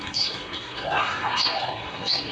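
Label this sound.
prinia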